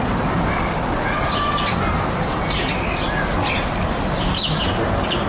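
Small birds chirping and singing in short, scattered calls over a steady hum of outdoor background noise.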